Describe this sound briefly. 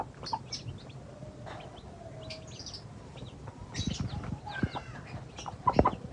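Young chicks peeping, many short high chirps in quick runs, with a mother hen's low clucks now and then and light ticks of beaks pecking grain on concrete.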